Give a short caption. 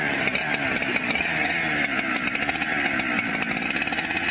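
Husqvarna chainsaw's two-stroke engine running continuously, its pitch rising and falling again and again as the throttle is worked.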